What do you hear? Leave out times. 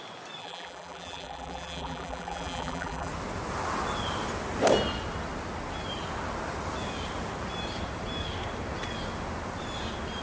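Outdoor ambience.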